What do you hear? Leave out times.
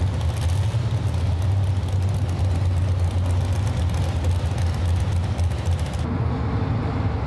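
Pull truck's engine held at high revs under load as it drags the weight sled.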